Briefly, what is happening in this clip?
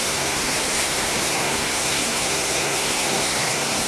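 White water of a forest waterfall rushing and cascading over boulders, a steady loud rush of water.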